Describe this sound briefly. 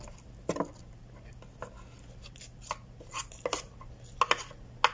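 Eating sounds: a plastic spoon and fork clicking and scraping against a plastic bento tray in irregular taps, with chewing between, over a faint steady low hum.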